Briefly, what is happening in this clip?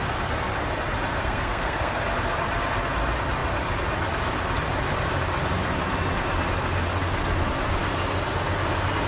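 Heavy diesel construction machinery running steadily.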